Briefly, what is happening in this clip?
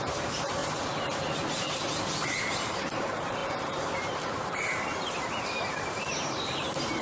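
Outdoor backyard ambience: a steady hiss with a few short, faint bird chirps scattered through it.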